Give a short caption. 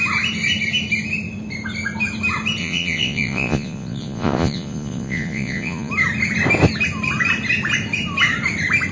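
Birds chirping in garden trees.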